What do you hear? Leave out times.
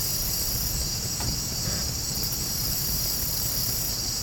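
Night insect chorus: a steady high trilling.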